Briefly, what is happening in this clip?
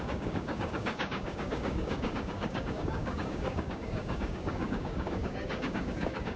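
Passenger train running along the track, heard from inside the carriage: a steady low rumble with rapid, closely spaced clicking from the wheels and rails.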